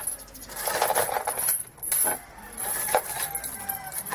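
Metal chain leash clinking and jangling in short irregular bursts as a wet dog is handled.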